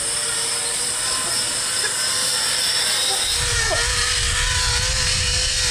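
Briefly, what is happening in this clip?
Zipline trolley pulley running along a steel cable: a rising whine as it picks up speed.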